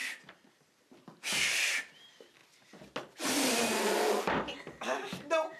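A person trying to whistle and failing: two breathy blows of air with no clear note, the second one longer, because the mouth is too dry to whistle.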